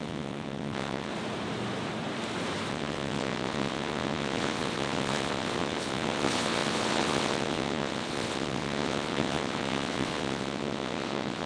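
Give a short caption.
Rough water and breaking waves washing in an ocean inlet, with wind on the microphone and the low steady hum of passing powerboat engines underneath.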